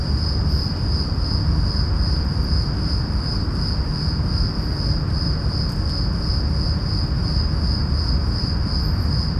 Punto Franco Vecchio, Trieste, Italy - night ambience with bats and crickets
in front of former stables, night ambience, crickets echoing in the empty building, clicks of bats
(SD702, NT1A AB)